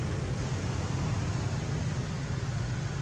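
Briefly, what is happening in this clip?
A steady, loud mechanical drone with a hiss over it, unchanging throughout, of the kind a running motor or road traffic makes.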